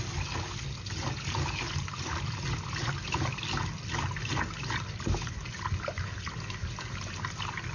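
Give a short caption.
Tap water running and splashing into a stainless steel bowl of rice as the grains are washed by hand.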